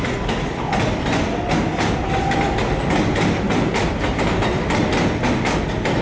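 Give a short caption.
R142A subway train accelerating away on elevated track: wheels clacking rapidly over rail joints.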